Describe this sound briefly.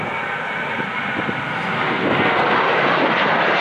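Boeing 737 jet engines on landing approach and touchdown, with a steady whine over the engine noise.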